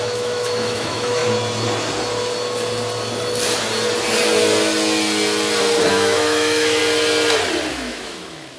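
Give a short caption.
Bissell CleanView upright vacuum running steadily on dirty carpet, its motor humming under an airflow hiss.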